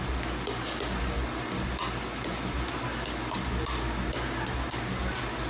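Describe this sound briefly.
Metal spoon clicking and scraping against a plastic bowl while scooping ground meat out onto tortilla chips: light, irregular clicks, about a dozen.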